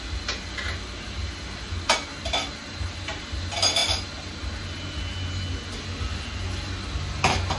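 Scattered clinks and knocks of kitchen utensils against cookware, the sharpest about two seconds in, over a low steady hum.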